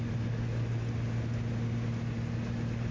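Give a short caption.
Cessna 320's two turbocharged six-cylinder piston engines and propellers running in flight, heard inside the cockpit as a steady deep drone with airflow hiss. The drone wavers in strength now and then.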